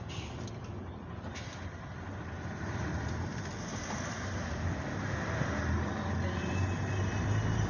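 Engine and road noise of a vehicle heard from inside its cab while driving. A steady drone whose low engine hum grows louder near the end.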